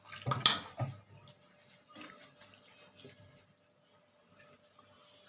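Water poured from a plastic bottle into a bowl of flour, then a hand mixing it into batter, with a few light clicks. A faint steady hum runs underneath.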